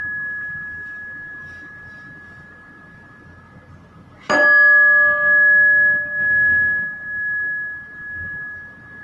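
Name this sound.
bell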